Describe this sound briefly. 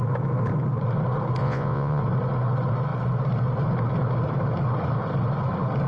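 Steady wind rush and tyre hum from a road bike riding on asphalt at about 30 km/h, picked up by a bike-mounted action camera.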